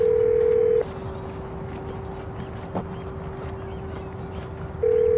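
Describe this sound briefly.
Telephone ringback tone of a call ringing through to a US cell phone.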